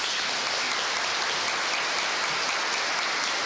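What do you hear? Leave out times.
A short hush.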